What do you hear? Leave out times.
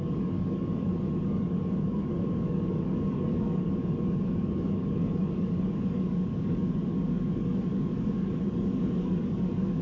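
Jet airliner cabin noise heard from a window seat: a steady rumble of engines and airflow.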